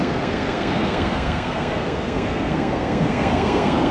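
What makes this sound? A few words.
ocean waves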